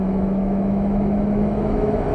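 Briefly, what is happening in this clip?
Car engine heard from inside the cabin under hard driving.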